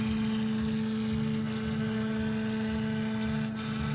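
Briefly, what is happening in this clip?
VFD-driven spindle of a MultiCam CNC router running with a steady whine while its bit engraves letters into a wooden board.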